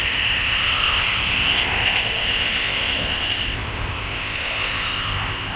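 Articulated Irisbus Cristalis electric trolleybus driving off, a steady vehicle noise with a high hissing band over a heavy low rumble, easing slightly near the end as it moves away.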